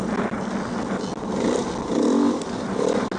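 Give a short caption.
Dirt bike engine running under load on a rough trail, revs rising and falling as the throttle is worked.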